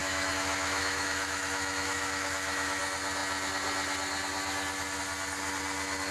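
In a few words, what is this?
pressure washer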